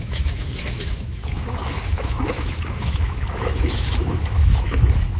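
Low wind rumble on the microphone, with light splashing from feet wading into shallow water. Faint distant voices are also present.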